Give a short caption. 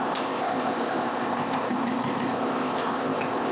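Countertop blender motor running steadily, blending thick cream, with a few faint ticks over the whir.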